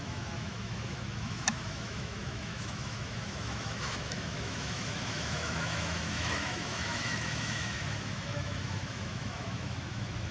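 Steady outdoor background noise, a low rumble under a hiss, with one sharp click about one and a half seconds in.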